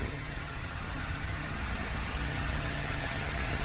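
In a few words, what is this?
car engine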